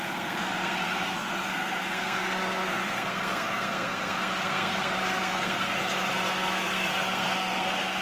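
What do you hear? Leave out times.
Tractor engine running steadily under load while driving a tractor-mounted forage harvester, whose belt-driven cutter and blower run continuously as it cuts and chops a standing crop. A steady, even drone with a few held tones in it.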